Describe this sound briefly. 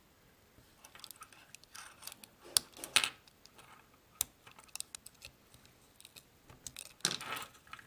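Scattered small clicks, taps and short scrapes as fingers and a thin tool work at the ribbon-cable connectors and foil sticker inside an opened Nexus 7 tablet, with quiet gaps between.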